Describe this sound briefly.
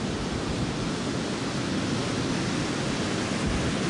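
Pacific Ocean surf breaking and washing up a sandy beach, a steady, even wash of wave noise.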